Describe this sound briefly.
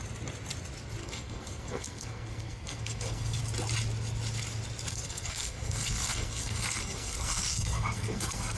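Cane Corso dogs playing over a thrown stick.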